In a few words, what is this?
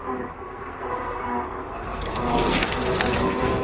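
truck engine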